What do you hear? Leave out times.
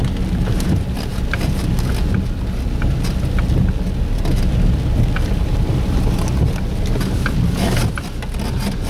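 Rain pattering on a car's roof and windscreen, heard from inside the cabin, over the steady low rumble of the car driving on a dirt track.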